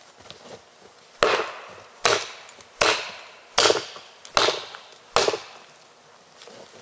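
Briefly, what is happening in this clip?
Gränsfors Bruk Wildlife hatchet chopping into a tree trunk.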